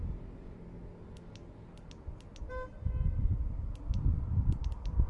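Outdoor night ambience with a low, gusting rumble of wind on the microphone. A short, distant car horn toots once a little under halfway through, and a few faint, sharp clicks are scattered around it.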